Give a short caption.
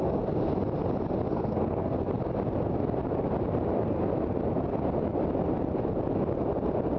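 Steady wind rush over the microphone of a Honda CB400 Super Bol d'Or motorcycle riding along, with the bike's engine running under the wind.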